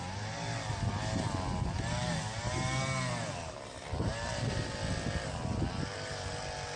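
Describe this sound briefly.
A small engine revving up and down over and over.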